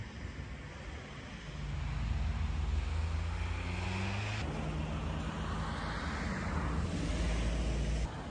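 A motor vehicle's engine rumbling past, swelling about two seconds in with its pitch falling. The sound changes abruptly about halfway and drops off just before the end.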